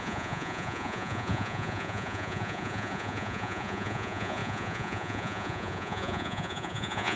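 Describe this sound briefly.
Diesel engines of a Terex backhoe loader and a tractor running steadily at low revs.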